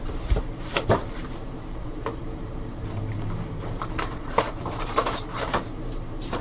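A cardboard trading-card box and foil card packs being handled: scattered knocks, taps and rustles as the box is tipped and lifted to slide the packs out.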